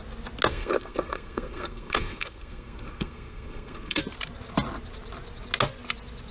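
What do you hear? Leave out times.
Heavy-duty hand staple gun firing 5/16-inch staples into a wooden beehive to fasten window screen over the entrance.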